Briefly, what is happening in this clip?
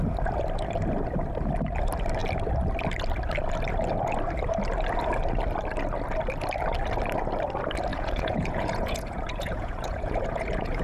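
Muffled, steady rushing and gurgling of water heard through a GoPro's waterproof housing held underwater, with scattered small clicks and knocks.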